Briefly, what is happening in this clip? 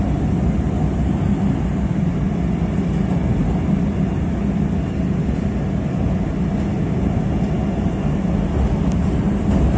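CTA 5000-series rapid transit car running at speed on the elevated track, heard from inside the car: a steady, deep rumble of the wheels on the rails.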